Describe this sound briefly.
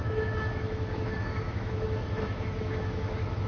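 A standing train's diesel engine idling steadily: a low, rapidly pulsing rumble with a steady whine over it.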